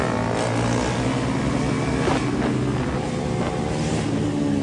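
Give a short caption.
KTM Duke 250 single-cylinder motorcycle engine running under way.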